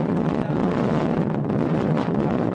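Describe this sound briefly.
Sea-Doo Speedster 200 twin-engine jet boat running flat out at full throttle, with loud, steady engine, jet-drive and rushing water noise and heavy wind buffeting on the microphone.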